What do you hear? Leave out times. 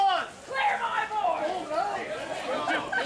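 People talking and calling out, with crowd chatter.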